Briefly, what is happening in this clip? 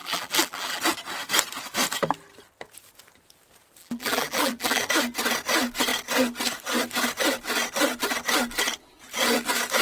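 A wooden-framed bucksaw cutting through a dead pine log by hand, with fast, even back-and-forth rasping strokes.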